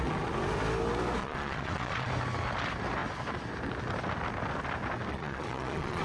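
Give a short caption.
Engine of a side-by-side dune buggy driving over sand dunes, its pitch rising and falling several times with the throttle over a steady low rumble.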